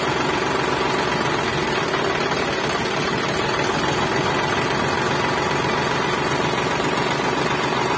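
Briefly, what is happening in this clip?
Small motor of a homemade mini toy tractor running steadily with a buzzing rattle as it hauls and tips a trolley of soil.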